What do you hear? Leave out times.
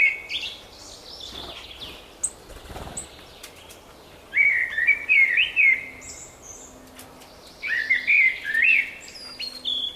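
Songbird singing.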